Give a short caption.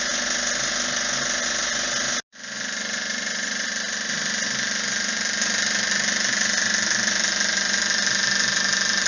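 Historic FC1 cinema projector mechanism running on a test run, its motor, belt drive and shutter turning with a steady mechanical whir.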